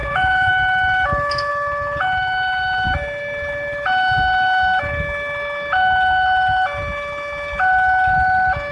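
Railway level-crossing warning alarm sounding its two-tone chime, switching between a lower and a higher tone about once a second, warning that a train is approaching and the barriers are down.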